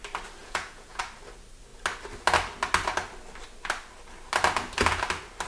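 Hands pressing the fabric-covered foam padding into a motorcycle helmet's shell: irregular light clicks, taps and scuffs, some in quick clusters.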